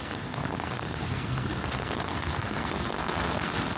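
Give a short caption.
Heavy rain falling steadily, a dense patter of drops on surfaces with scattered sharper drop ticks.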